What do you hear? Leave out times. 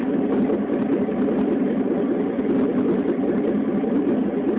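Dodge R/T's 360 V8 running steadily, heard from underneath the vehicle.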